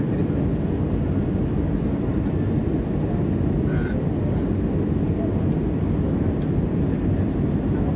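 Steady low rumble of an Airbus A320 airliner's engines and airflow, heard inside the passenger cabin on the approach to landing.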